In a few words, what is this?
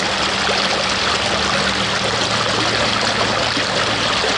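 stream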